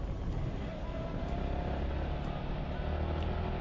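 Motorcycle engine running at a steady speed over a low road rumble, its engine note holding steady from about a second in until near the end.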